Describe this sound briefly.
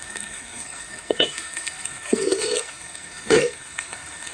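A metal spatula scrapes and knocks against a stainless steel wok as food is stir-fried, over a steady sizzle of frying. There are several separate scrapes.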